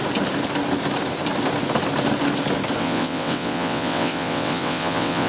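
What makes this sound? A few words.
hail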